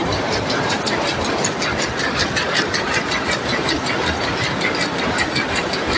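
Jacquard loom running and weaving, a fast, even mechanical clatter of several strokes a second over a steady machine rumble.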